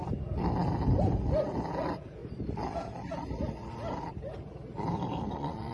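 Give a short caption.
Belgian Malinois puppy growling and grumbling in two long bouts, with short high whines over the growl.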